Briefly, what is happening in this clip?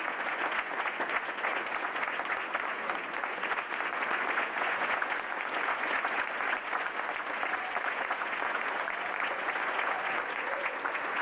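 Audience applauding steadily, with a few voices cheering over the clapping.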